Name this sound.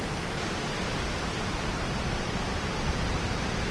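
creek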